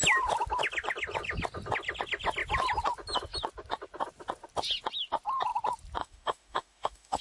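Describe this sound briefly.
Wooden pestle pounding garlic in a mortar: quick, steady, repeated knocks.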